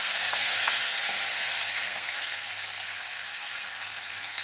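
Onion, tomato and dried-prawn mixture sizzling in hot oil in a non-stick pan as it is scraped in with a spatula. A steady frying hiss that eases a little, with a few faint clicks of the spatula.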